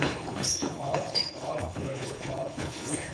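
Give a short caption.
Several people talking at once in a large hall, with a few short high squeaks scattered through.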